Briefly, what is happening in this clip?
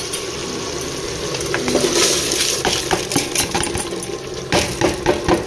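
Washed rice is tipped into an aluminium pressure cooker onto sizzling chicken masala over a high flame. A long metal spatula stirs and scrapes in the pot.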